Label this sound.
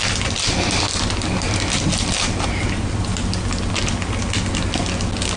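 candy wrapper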